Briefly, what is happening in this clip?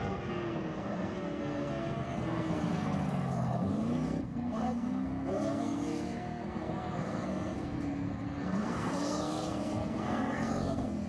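Standard saloon race cars racing on a dirt speedway, their engines repeatedly rising and falling in pitch as they accelerate and ease off, with more than one engine heard at once as cars pass.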